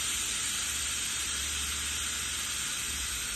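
United pressure cooker on a gas burner hissing steadily as steam escapes at its weight valve: the cooker is up to pressure and cooking. A faint low rumble runs beneath the hiss.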